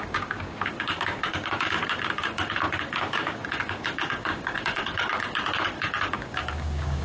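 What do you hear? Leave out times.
Fast, continuous typing on a Keychron K6 mechanical keyboard with Everglide Dark Jade tactile switches lubed with Tribosys 3204, switch films, foam mod and PBT keycaps, giving a dense, muted clacking of keystrokes.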